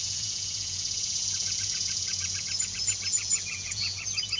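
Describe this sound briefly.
Birds chirping and calling over a steady high-pitched insect buzz.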